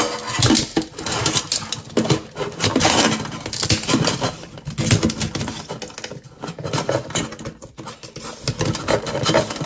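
Small knife and hands working at the underside of a live Dungeness crab in a stainless steel sink: an irregular run of clicks, taps and scrapes of blade and hard shell against shell and steel.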